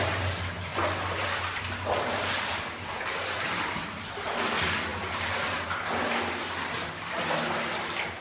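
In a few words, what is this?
footsteps in water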